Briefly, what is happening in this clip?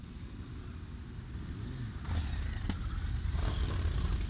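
Motorcycles riding past one after another at parade pace, engines rumbling.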